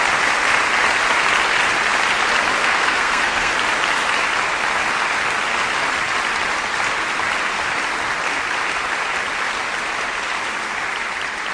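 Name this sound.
audience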